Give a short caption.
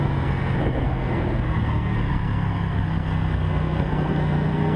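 Ducati Panigale Tricolore's V-twin engine at racing speed, revs climbing through the gears and dropping back several times as it accelerates out of corners and brakes into them.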